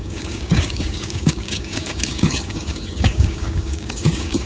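About five sharp taps or knocks at uneven intervals, some with a low thump, over a faint steady hum.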